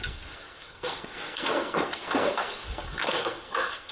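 Handling noises from a silicone intake hose coupler being worked by hand: scattered rustles and a few light knocks.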